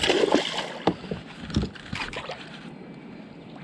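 A hooked smallmouth bass thrashing and splashing at the water's surface beside a boat, with one loud splash in the first second and a few briefer splashes after it.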